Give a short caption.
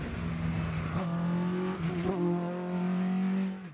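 Rally car engine running hard as the car drives past on a tarmac stage.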